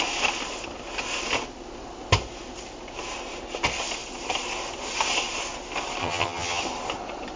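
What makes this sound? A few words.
paper rustling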